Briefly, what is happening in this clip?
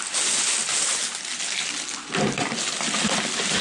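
Eating sounds of battered fried shrimp and squid: crunching, chewing and small mouth clicks at close range.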